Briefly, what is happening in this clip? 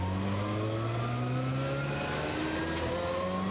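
Mazda RX-7 time attack car's engine under hard acceleration, heard from inside the cockpit.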